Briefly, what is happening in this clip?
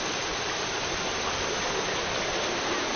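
Small waterfall splashing over rocks into a shallow, rocky stream.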